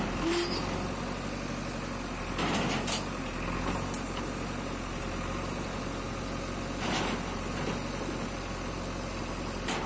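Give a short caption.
JCB backhoe loader's diesel engine running steadily while its bucket works a mud-stuck tractor trolley, with a handful of sharp knocks scattered through.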